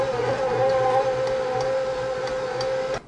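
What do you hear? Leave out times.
KitchenAid 6-quart stand mixer's motor running with a steady whine as the dough hook kneads stiff bread dough.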